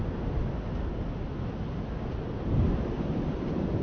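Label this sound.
ocean waves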